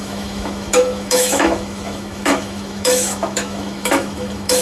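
Steel spoon stirring and scraping in a stainless steel pot of onion, drumstick leaves and masala frying in oil, with about seven sharp metal clinks at irregular intervals over a faint sizzle. A steady low hum runs underneath.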